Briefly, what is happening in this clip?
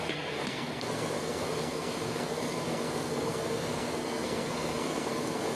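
Metal ladle scraping and knocking against a large aluminium cooking pot as bread pieces are stirred in hot milk, over a steady rumbling hiss and hum.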